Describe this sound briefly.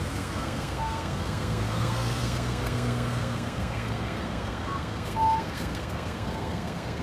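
Street traffic: a motor vehicle's engine hums past, with short high beeps a few times.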